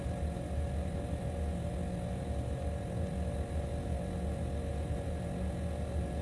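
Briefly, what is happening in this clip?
Steady mechanical hum of a running machine.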